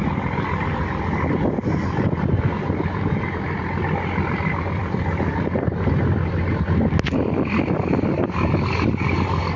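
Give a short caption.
Passenger launch's engine running steadily at the jetty, a continuous low drone.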